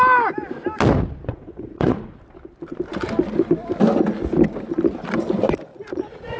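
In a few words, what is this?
machine gun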